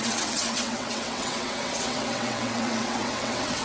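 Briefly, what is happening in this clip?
Shark upright vacuum cleaner running with a steady motor hum while pushed over carpet, with clusters of clicks and crackles as small bits of debris rattle up into it.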